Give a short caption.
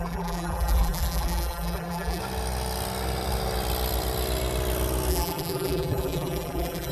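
New Holland compact diesel tractor engine running steadily under load while it pulls a chisel-shank tillage implement through the soil.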